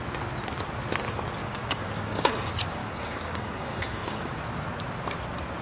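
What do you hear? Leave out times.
Sharp, irregular knocks of tennis balls being struck and bouncing, over steady background noise and some faint voices.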